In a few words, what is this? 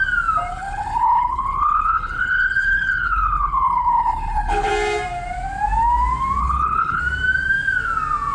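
siren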